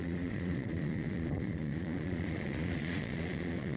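Ocean surf breaking and washing on the beach, with wind buffeting the microphone; a wave swells louder about three seconds in.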